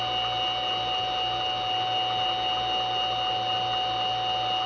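X2 mini-mill spindle running at very low speed, a steady whine with several held tones over a low hum. The end mill is being fed down to touch off on the top of the workpiece and has not yet started cutting.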